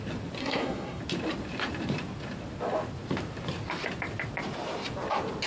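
Light, irregular clicks and taps of plastic vertical blind slats knocking together as cats push through them and paw at them on a windowsill, with a quicker run of ticks about three and a half seconds in.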